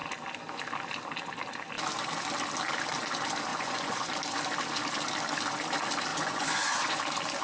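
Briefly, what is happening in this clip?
Chicken stew in tomato sauce simmering in a pan, bubbling and crackling, while a wooden spatula stirs it, scraping and sloshing through the thick sauce.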